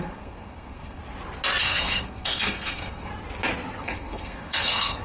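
A metal spoon scraping and clinking on a stainless steel plate, scooping up the last of the food, in several short strokes starting about a second in.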